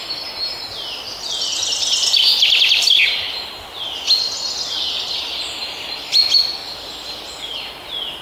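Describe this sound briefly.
Small birds chirping and twittering.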